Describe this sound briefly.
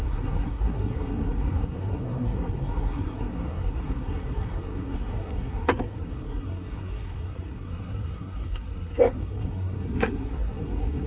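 Volkswagen Polo GT driving, heard from inside the cabin: a steady low engine and road rumble.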